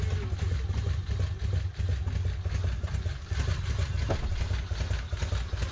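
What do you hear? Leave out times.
Yamaha XV1600 Road Star's air-cooled V-twin engine running steadily at low revs.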